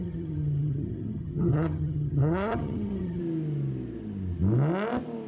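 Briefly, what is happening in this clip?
Holden Commodore SV6's 3.6-litre V6 revved through its aftermarket exhaust.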